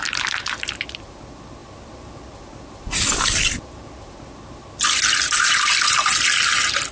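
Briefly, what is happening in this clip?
Close-miked handling of cosmetics and tools.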